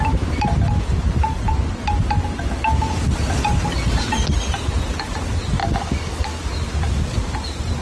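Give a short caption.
Bamboo wind chime's tubes knocking together in the breeze.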